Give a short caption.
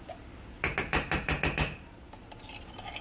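A metal spoon scraping tomato paste out of a small tin can.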